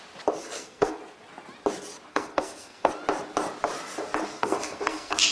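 Chalk writing on a blackboard: a quick, uneven run of taps and scratches as letters are written, starting about half a second in, with a brighter, higher scrape near the end.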